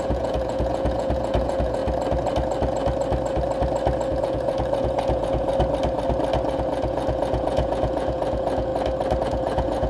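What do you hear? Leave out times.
Brother domestic sewing machine, fitted with a spring-loaded free-motion foot, stitching continuously at a steady speed: rapid even needle strokes over a steady motor whine.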